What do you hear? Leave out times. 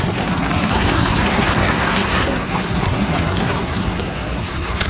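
Seawater washing and trickling among rocks in the shallows, under a low steady hum.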